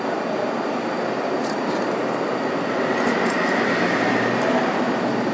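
Mustard seeds, black peppercorns and cumin sizzling steadily in hot sesame oil in a nonstick pan, with a few light crackles around the middle.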